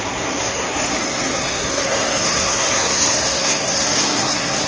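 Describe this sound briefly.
Electric ducted fan of a 90mm RC F-16 jet running at speed: a steady rushing whine.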